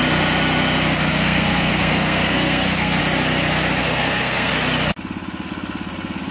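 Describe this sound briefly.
Honda GX petrol engine of a portable band sawmill running steadily under load while sawing a cherry log, cut together in three stretches that jump abruptly in loudness.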